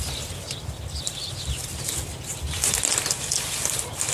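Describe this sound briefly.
Garlic plants rustling as they are handled, with a few sharp crackles of the leaves and stalks.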